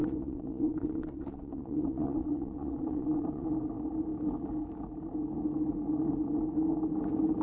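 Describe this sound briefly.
Mountain bike riding fast over packed-dirt singletrack: a steady hum and rumble from the rolling ride, with frequent sharp clicks and rattles as the bike goes over bumps.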